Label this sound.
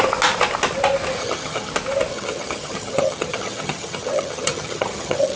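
screw terminal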